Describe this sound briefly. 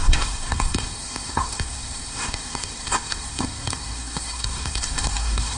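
Experimental electroacoustic sound-art recording.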